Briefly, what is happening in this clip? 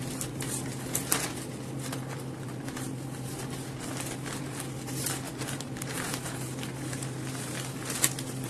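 Sheets of wrapping paper rustling and crinkling in irregular bursts as they are handled and folded around a bouquet.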